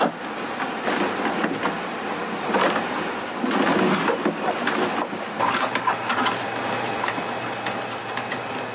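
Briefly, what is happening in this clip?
Handling noise from fitting a watermaker control panel: irregular clicks, knocks and rustles as plastic tubing and the plastic panel are worked into place by hand, over a steady background hum.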